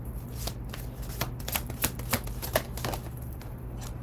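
A deck of cards being shuffled by hand: a quick run of sharp snaps and slaps that starts about half a second in and stops a little after three seconds, followed by softer handling.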